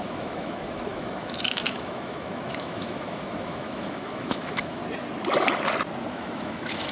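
Steady rush of flowing river water, with scattered clicks and scrapes from freshwater mussel shells being handled. The loudest is a short scraping clatter about five and a half seconds in.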